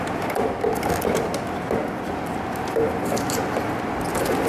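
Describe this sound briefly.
Plastic parts of a Chevy Silverado/GMC Sierra side mirror clicking and knocking as the mirror glass holder and its wiring are handled against the housing.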